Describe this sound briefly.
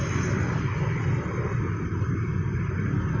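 Road traffic, mostly motorcycles with a car and a truck, crossing the tracks close by with engines running in a steady low rumble.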